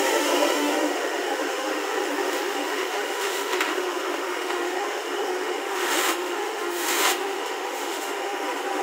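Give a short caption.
Freshly sharpened knife blade slicing through a sheet of paper in several short, crisp strokes, the test of a razor edge, over a steady background hum.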